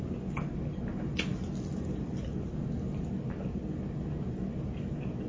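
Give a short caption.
Close-up chewing of a fried cheese stick: wet, squishy mouth sounds with scattered short smacks and clicks as it is bitten and chewed.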